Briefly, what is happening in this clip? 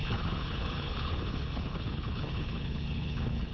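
Motorcycle engine running at a steady speed on a gravel road, with steady tyre and wind noise.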